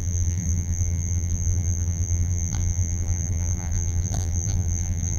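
Steady, high-pitched night chorus of crickets over a low rumble, with a few faint clicks as a raccoon eats from a plastic tub of food.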